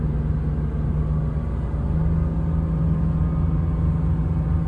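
Tour boat's engine running under way, a steady low drone that rises slightly in pitch and loudness about two seconds in.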